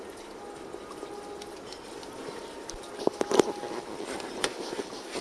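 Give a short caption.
Dry leaves and twigs under a conifer hedge rustling and crackling.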